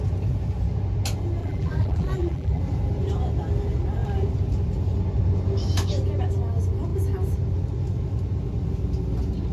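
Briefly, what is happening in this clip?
Steady low rumble of a diesel-locomotive-hauled passenger train running along the line, heard from inside the coach.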